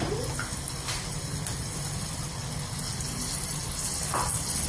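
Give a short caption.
Batter-coated prawns deep-frying in hot oil with a steady sizzle.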